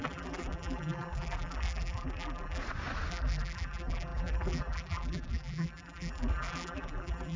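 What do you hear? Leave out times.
Wind buffeting the microphone of a mountain biker's camera on a fast downhill run, over the rolling of knobby tyres on loose dirt and the rattle of the bike over bumps. The noise stays steady, with small knocks scattered through it.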